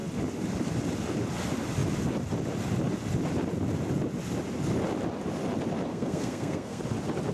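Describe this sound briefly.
Wind buffeting the microphone over the steady rush of water along the hull and bow wave of a pilot cutter under sail at speed.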